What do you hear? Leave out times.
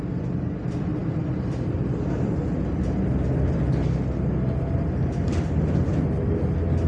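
MAZ 105.465 diesel city bus heard from inside the cabin.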